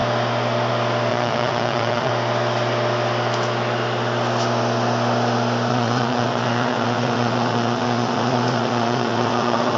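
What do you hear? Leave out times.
LG countertop microwave oven running a cooking cycle, giving a steady low hum.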